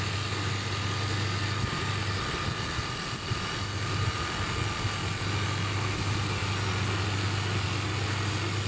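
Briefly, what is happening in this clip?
SOOSAN STD14E top-hammer crawler drill rig drilling rock with its TD45 hydraulic drifter over the running engine. The sound is loud and steady, with a constant low hum under it.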